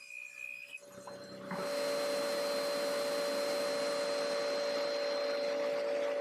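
Laguna table saw and its hose-connected dust extraction starting up about one and a half seconds in and then running steadily, a loud machine drone with a steady hum in it.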